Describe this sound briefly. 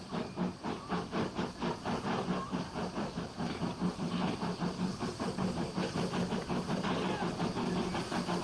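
Small steam tank locomotive hauling coaches slowly toward and past the listener.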